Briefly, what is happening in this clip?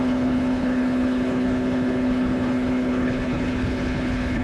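Boat engine running fast at a steady pitch.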